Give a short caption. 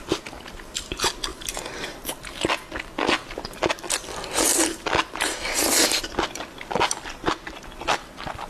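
Close-miked eating sounds: crisp crunching and wet chewing as a person bites into raw shallots and fresh red chili peppers, a dense run of crunches throughout.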